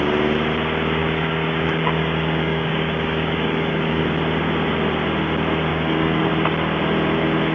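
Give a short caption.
Piper PA-28-180's four-cylinder Lycoming engine idling with a few faint clicks.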